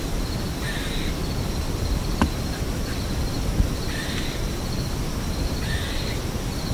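A crow cawing three times, a couple of seconds apart, over a steady low rumble and a high pulsing insect trill. A single sharp click comes about two seconds in.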